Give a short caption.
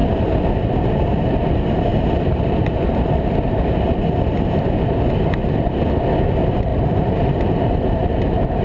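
Steady wind rush and tyre rumble of a bicycle riding a paved path, picked up by a bike-mounted GoPro, with a few small clicks and rattles.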